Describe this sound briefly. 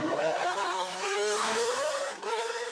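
Formula 1 car engines revving high as the cars pass, the pitch repeatedly climbing and falling with throttle and gear changes. The sound breaks off abruptly a few times where one pass cuts to the next.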